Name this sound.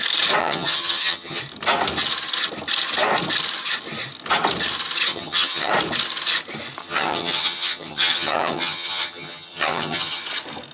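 stationary engine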